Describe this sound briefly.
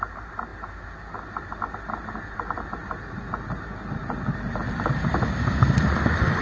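Diesel locomotive of a work train approaching and rolling directly over the trackside microphone.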